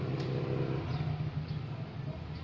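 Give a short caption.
Road traffic: a steady low engine hum, with motorcycles passing on the road.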